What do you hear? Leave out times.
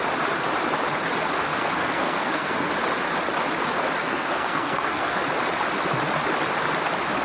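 Shallow forest creek flowing steadily: an even rush of running water with no change in level.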